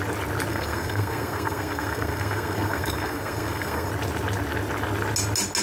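Thick duck curry with potatoes bubbling at a steady boil in a metal pot, over a constant low hum. Just before the end, a spoon stirs the curry and clinks against the pot several times.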